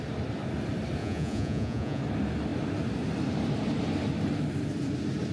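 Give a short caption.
Moving train running on the rails.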